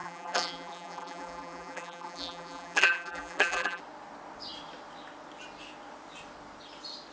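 A few sharp clinks and knocks of things set down on ceramic plates on a wooden table, the loudest two coming close together about three seconds in. Faint chirping runs in the background.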